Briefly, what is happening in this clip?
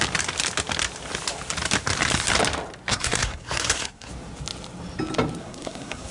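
Silicone spatula stirring and scraping in an enamel saucepan as flour is beaten into hot melted butter and liquid to make choux pastry dough: irregular scrapes, taps and clicks.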